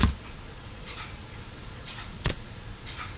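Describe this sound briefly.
Typing on a computer keyboard.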